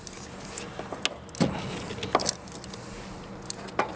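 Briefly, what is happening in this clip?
Irregular metallic clinks and knocks from a power steering return line, a metal tube with rubber hose sections, being pulled up and worked past the AC lines and compressor, tapping against the surrounding parts.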